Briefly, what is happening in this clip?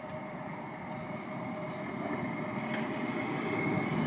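CAF Urbos 100 electric tram passing close by. The rumble of its wheels on the rails mixes with a steady high whine.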